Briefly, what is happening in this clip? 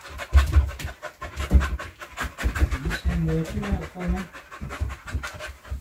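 English springer spaniel panting in short, irregular bursts, with a faint low voice murmuring now and then.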